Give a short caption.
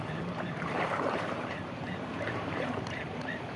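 Shallow seawater lapping and splashing against a rocky shore, with wind on the microphone and a faint steady low hum underneath.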